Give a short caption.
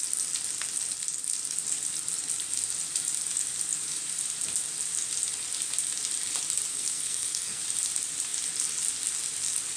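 Crushed boiled potatoes and sliced red onion frying in hot oil in a nonstick frying pan: a steady, dense sizzle with fine crackling.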